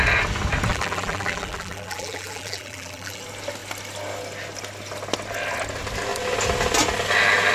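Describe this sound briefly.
Electric motor and chain drive of a rotisserie turning a whole bull carcass on a spit: a steady mechanical hum with occasional clicks and knocks.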